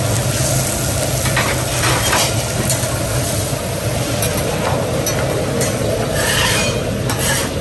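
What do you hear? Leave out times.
Fish and stingray on banana leaves sizzling on a hot flat-top griddle, over a steady low hum, with a few light clicks.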